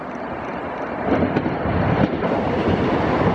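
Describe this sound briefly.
Diesel multiple unit passing close below.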